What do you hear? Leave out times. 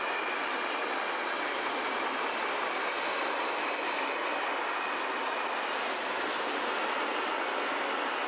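A freight train of empty flat wagons rolling past on the rails.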